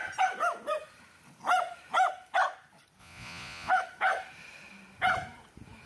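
A dog barking during play: about eleven short, high-pitched barks, in quick bunches of two to four with short pauses between.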